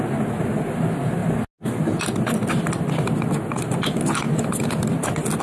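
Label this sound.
watch case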